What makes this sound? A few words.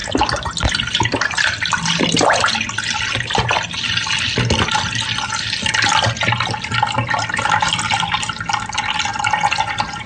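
pouring liquid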